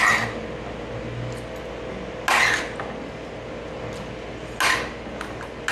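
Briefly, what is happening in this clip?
Metal spoon scraping and clinking against a nonstick frying pan and a glass dish as cooked chicken adobo is spooned out.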